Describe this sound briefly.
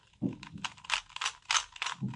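Rapid plastic clicking and clacking of a 3x3 Rubik's cube as its layers are turned by hand in quick runs of moves.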